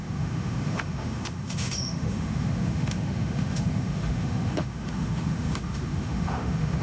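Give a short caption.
Steady low rumble of a Boeing 737-800 cabin, with a few sharp plastic clicks from a seat-back tray table and its latch being handled.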